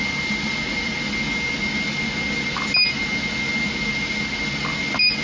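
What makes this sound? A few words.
touchscreen beep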